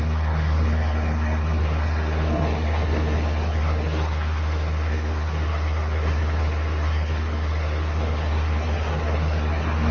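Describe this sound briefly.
Mahindra 15 kVA generator's diesel engine running steadily at an even speed, a loud, unchanging low drone.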